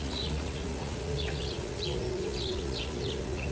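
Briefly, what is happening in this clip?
Small birds chirping: many short, high chirps scattered throughout, over a steady low background rumble.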